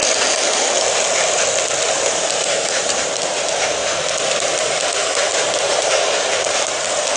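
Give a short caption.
Greenmax N-gauge model of a Tobu 50050-series electric train running on curved track: rapid fine clicking of the small wheels on the rails over a steady whirr of the motor.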